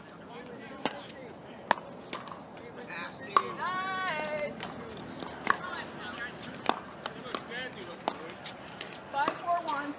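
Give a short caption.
Pickleball paddles hitting a plastic ball: sharp pops at irregular intervals throughout, over a background of players' voices.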